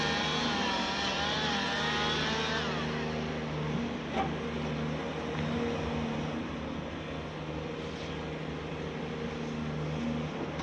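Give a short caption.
Caterpillar excavator running steadily, its diesel engine and hydraulics giving a constant low drone.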